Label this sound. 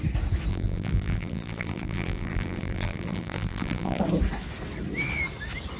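animal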